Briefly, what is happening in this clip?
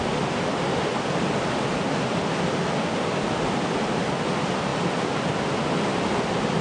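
Waterfall rushing steadily, an even, unbroken noise of falling water.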